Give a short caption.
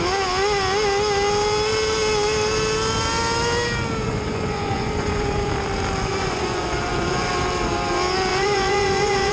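Mini late model dirt-track race car's engine running hard, heard from inside the cockpit.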